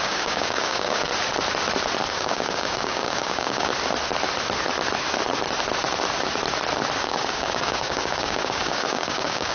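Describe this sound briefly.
Rain falling steadily on leaves, rocks and pooled muddy water, a continuous hiss dotted with many separate close drop hits.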